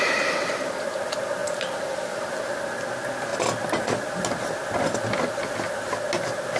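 Small metal clicks and ticks from a screwdriver and screws being fitted back into a radio transceiver's circuit board. There are two sharper clicks about three and a half seconds in and a few lighter ticks after them, over a faint steady background hum.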